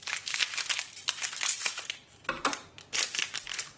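Foil packet of a printer ink cartridge crinkling as it is cut open with scissors and pulled apart: a dense run of crackles with a short lull about two seconds in.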